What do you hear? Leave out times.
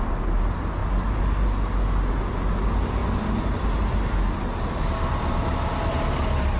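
Steady road traffic on a multi-lane city road: cars and buses passing in a continuous low rumble.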